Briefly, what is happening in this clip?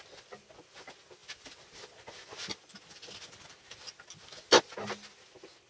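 Irregular clicks, scrapes and squeaks of silicone-insulated copper cable being pulled through and wound around a microwave oven transformer's core as its new secondary winding.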